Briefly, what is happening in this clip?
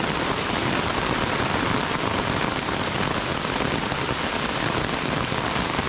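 Heavy rain falling steadily, an even wash of noise without a break.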